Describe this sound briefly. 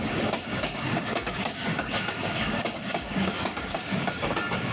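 Passenger coaches of a Pakistan Railways express train rolling past close by, steel wheels clattering steadily over the rail joints.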